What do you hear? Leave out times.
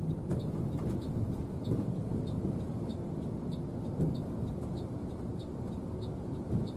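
Engine and road rumble of a coach heard from inside its cab while driving.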